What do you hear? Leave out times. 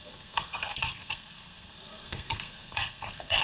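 Hard plastic parts of a Crash Dummies toy pickup truck being handled and clicked into place.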